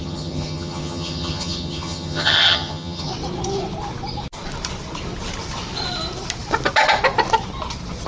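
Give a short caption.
Game chickens clucking in a pen: scattered clucks and short calls.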